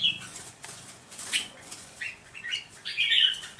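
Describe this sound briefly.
Two caged red-whiskered bulbuls singing at each other in repeated bursts of bright, chattering phrases, with short sharp clicks between the phrases.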